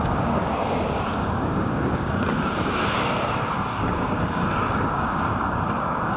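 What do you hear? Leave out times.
Steady wind rush on the microphone and road rumble from a faired bike rolling along a road. A few times a hiss swells and fades as vehicles pass.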